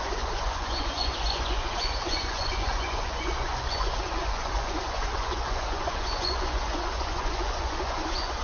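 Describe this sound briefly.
Shallow creek water running steadily over rocks, a constant trickling babble, with faint short high chirps scattered through.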